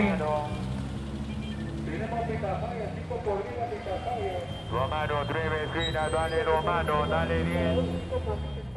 Speech > Solo speech
VENDEDOR DE PITAHAYA y DE PLATANO - LIMA - PERÚ
Vocal Sound. A group of street vendors, each with a megaphone advertising bananas, and another selling pitahaya on Colmena Street - Lima. Recorded with a Tascam DR 40.
VOCAL, peru, COLMENA, BANANA, PITAHAYA, lima, STREET, coster